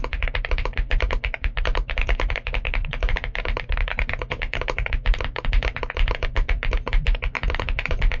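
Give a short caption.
Steady fast typing on a Leobog Hi75 mechanical keyboard with Nimbus linear switches and MDA-profile PBT keycaps: a dense stream of keystrokes, broken by a few short pauses.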